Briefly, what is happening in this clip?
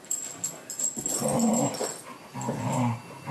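Two dogs play-fighting, with throaty growls and huffing breaths.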